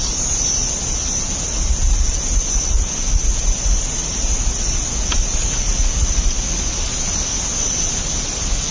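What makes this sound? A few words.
rooster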